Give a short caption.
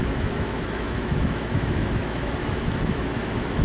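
Steady background noise without speech: a low, fluttering rumble under an even hiss, like a fan or microphone noise.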